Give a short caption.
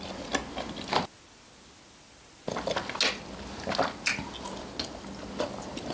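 Close-up eating sounds.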